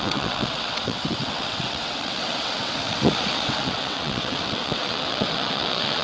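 Ocean surf breaking and washing up a sandy beach in a steady rush, with wind buffeting the microphone in short low thumps, one stronger gust about three seconds in.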